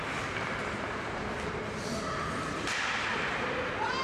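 Indoor ice hockey game: steady rink noise of skates, sticks and spectators, with a single sharp crack of a shot about three seconds in, followed by louder shouting as a goal is scored.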